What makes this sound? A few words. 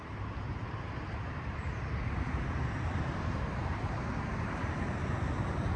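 truck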